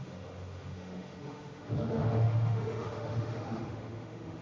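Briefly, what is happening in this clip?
Boat engines running on the river with a steady low hum.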